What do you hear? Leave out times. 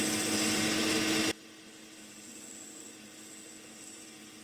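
Metal lathe driven by a motor on a pulse-width modulator, turning at about 467 RPM while an insert-tipped tool cuts a recess into a disc held in a four-jaw chuck: steady cutting noise over a motor whine.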